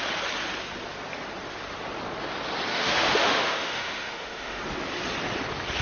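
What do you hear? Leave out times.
Ocean surf.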